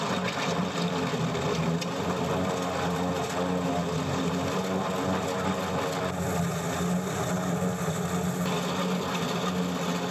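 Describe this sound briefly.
Excavator-mounted Echidna hydraulic rock-saw wheel grinding steadily through very hard Muschelkalk limestone, with the excavator's diesel engine running under load. A loud, continuous mechanical noise with a steady low hum.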